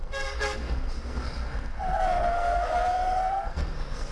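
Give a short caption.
Dash-cam sound of a car on the road.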